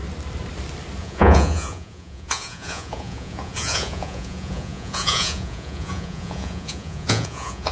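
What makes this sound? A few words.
spoon stirring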